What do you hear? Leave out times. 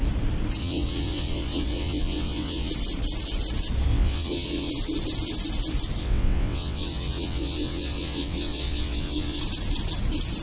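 Broad-tipped felt marker scratching on paper in quick back-and-forth colouring strokes.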